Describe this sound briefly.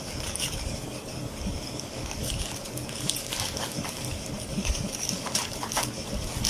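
Plastic courier mailer bag crinkling and rustling as it is handled and torn open by hand, with irregular small crackles and ticks.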